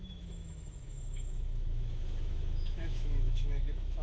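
City bus running, heard from inside the cabin: a low engine rumble that grows louder about a second in, with faint voices in the background.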